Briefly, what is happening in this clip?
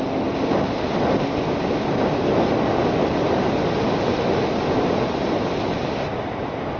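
Suzuki GSX650F motorcycle under way.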